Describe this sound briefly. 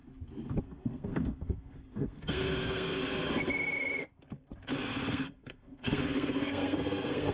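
Cordless drill boring a hole through wood with a long bit: a few short blips of the trigger.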